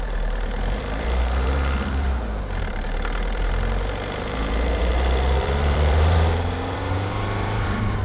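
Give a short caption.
Skoda Octavia 1.6 TDI (CAYC) four-cylinder diesel engine, heard close from under the bonnet while driving. Its pitch rises as the car accelerates and drops back, several times over.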